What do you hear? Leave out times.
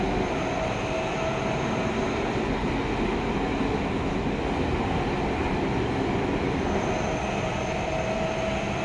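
Tokyo Metro Tozai Line subway train running through a tunnel, heard from inside the passenger car: a steady rumble of wheels on rail.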